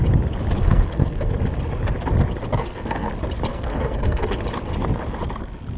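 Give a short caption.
Specialized Demo downhill mountain bike ridden fast over a rough dirt trail: wind buffeting the action camera's microphone, tyres rolling on loose dirt, and the chain and frame rattling with many small knocks over bumps.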